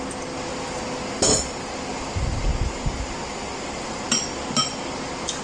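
A metal fork clinking against a ceramic bowl: one sharp, ringing clink about a second in, then two lighter clinks a half second apart near the end, with a few soft low thuds in between.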